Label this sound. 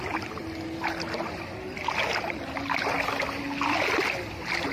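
wading water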